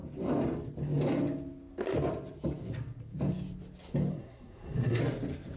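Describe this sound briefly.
A heavy steel hopper safe being shifted and slid by hand on a steel shelf.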